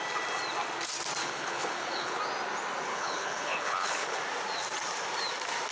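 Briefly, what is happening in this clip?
Outdoor forest ambience.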